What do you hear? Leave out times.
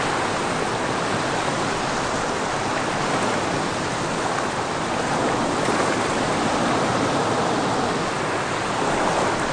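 Small ocean waves washing up on a sandy beach.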